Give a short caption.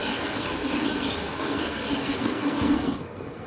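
Kitchen faucet running steadily, its water splashing over a split spiny lobster tail being rinsed in the sink.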